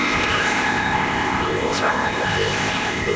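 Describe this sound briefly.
Steady rushing noise of hot water and steam pouring out of a burst pipe into the flooded street, with a car engine running in the water and a steady high whine through it.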